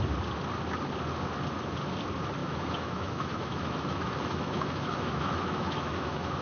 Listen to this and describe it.
Medium room with some light rain outside the window. Minimal EQ applied.